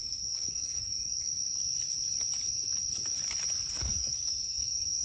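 Steady high-pitched drone of an insect chorus in forest, with a few faint rustles and a soft low thump about three and a half seconds in.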